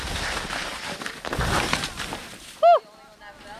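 Skis sliding down through deep powder snow with wind rushing on the microphone, a steady rushing noise with a heavy low rumble that swells in the middle. About three seconds in, a short voiced exclamation breaks in and the rushing dies down.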